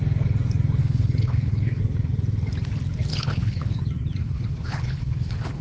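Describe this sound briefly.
Sloshing, trickling and dripping of shallow muddy water as plants are pulled up by the roots and a person wades through it, with scattered small splashes.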